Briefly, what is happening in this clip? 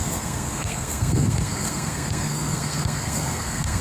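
A football being juggled.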